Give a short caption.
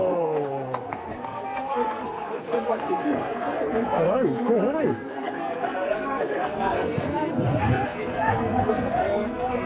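Crowd chatter at a football pitch: many voices talking and calling out over one another, none clear.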